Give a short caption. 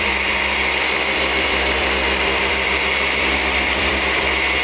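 Flex 3401 VRG dual-action polisher running steadily with an orange pad against car paint, polishing out scratches.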